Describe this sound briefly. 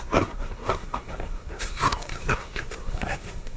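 Crunching and chewing of a frozen ice block coated in matcha powder, with a dense, continuous run of crackly bites.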